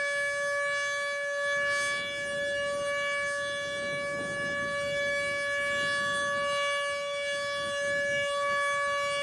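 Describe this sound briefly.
Federal Signal Model 2 outdoor warning siren sounding its test, a loud steady tone held at a constant pitch.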